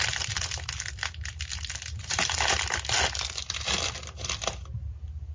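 Clear plastic bag of small purple rubber bands crinkling and crackling as it is handled, the small bands rustling inside; it stops a little before the end.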